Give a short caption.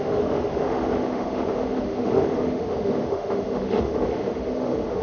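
Amplified glass played with the mouth through a contact microphone: a steady droning tone with overtones, with scratchy scrapes and squeaks running through it.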